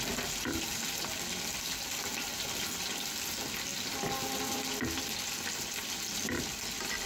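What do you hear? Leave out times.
A steel spoon scraping and clicking on a steel plate as it cuts a soft dhoka into pieces, with a few sharp clicks. Under it runs a steady sizzle of food frying in oil.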